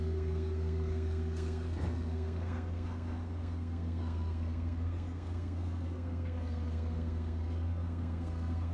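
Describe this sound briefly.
Komatsu PW180 wheeled excavator's diesel engine running steadily and loudly while it works.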